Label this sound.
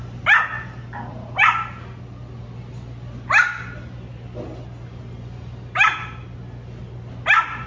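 dog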